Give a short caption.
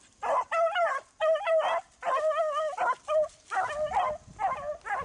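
A brace of beagles baying in quick, repeated calls as they trail a rabbit.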